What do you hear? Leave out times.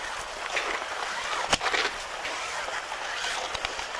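Ice tools striking snow-covered ice and the climbing hardware on their leashes clinking.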